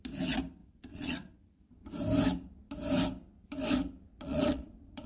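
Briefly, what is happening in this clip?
Hand metal file rasping back and forth over a small metal key blank clamped in a vise, shaping a new padlock key.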